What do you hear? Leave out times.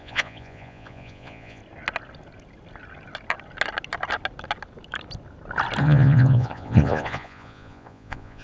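Underwater sound on a spearfishing dive.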